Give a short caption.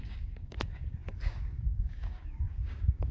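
Footsteps on grass.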